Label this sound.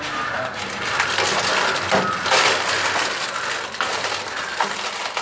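plastic packaging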